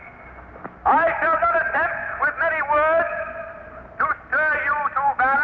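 A man's voice declaiming a speech in long, drawn-out phrases with short pauses between them.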